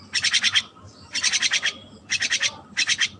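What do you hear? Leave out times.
Jungle myna calling from a hand perch.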